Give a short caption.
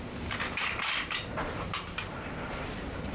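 Rustling and shifting on a padded treatment table as a leg is lifted and moved, in several short clusters, with three single sharp clicks scattered through.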